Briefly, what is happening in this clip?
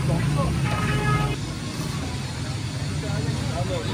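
Metal milk pots being spun by hand in a tray of iced water, sloshing and splashing.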